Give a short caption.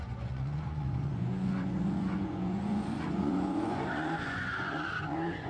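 Drag car doing a burnout.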